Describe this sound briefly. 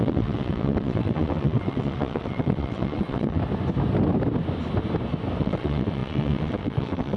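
Steady rushing wind and road noise from a moving car.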